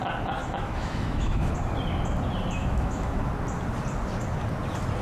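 A few sharp metallic clicks from a ratcheting torque wrench being worked on a bolt in the engine block, then steady background noise with faint small birds chirping.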